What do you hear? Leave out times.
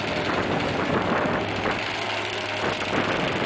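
Excavator-mounted AHWI SF1100 hydraulic stump grinder cutting into stumps and soil, driven by its AHWI PW144 200 hp powerpack engine, which runs hard under load. The result is a loud, steady mix of engine and grinding.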